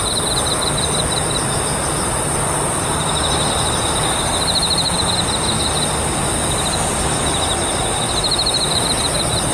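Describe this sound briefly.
Japanese bell crickets (suzumushi) calling.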